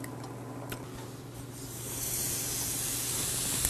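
Slab of wagyu top blade steak sizzling on a small hot tabletop grill plate, the sizzle starting about halfway in as the meat goes on and then holding steady.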